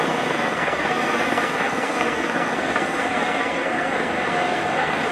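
Steady mechanical whirring of small motors, with a faint whine that rises briefly near the end.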